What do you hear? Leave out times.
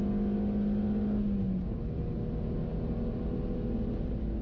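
Stock 1.6-litre four-cylinder engine of a 2014 Suzuki Swift Sport, heard on board under hard driving.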